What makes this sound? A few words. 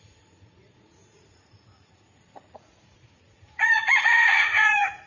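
rooster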